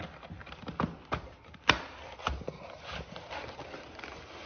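Cardboard shipping box and plastic air-cushion packaging being handled and pulled at, making a run of irregular knocks and scrapes, the loudest knock about two seconds in.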